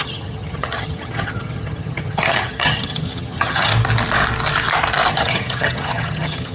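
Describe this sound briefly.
Rustling and crinkling of a lace ribbon being handled and wrapped around the rim of a foam craft basket, with hands brushing the plastic-covered table.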